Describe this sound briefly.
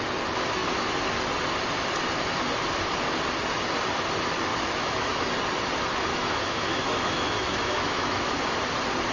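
Steady in-flight cabin noise of a Cessna Citation XLS business jet: airflow over the fuselage and the hum of its twin turbofan engines, unchanging throughout.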